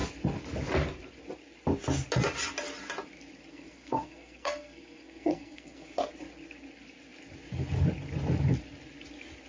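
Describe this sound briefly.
Metal tongs and a ladle clinking and scraping against ceramic plates and a metal roasting pan as chicken and toast are served and pan juice is ladled out.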